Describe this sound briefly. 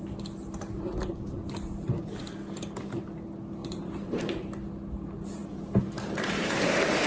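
Scattered light clicks, like typing on a computer keyboard, over a steady low hum.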